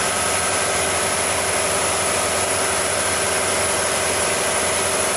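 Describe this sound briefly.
EMD SD70ACe diesel locomotive approaching slowly.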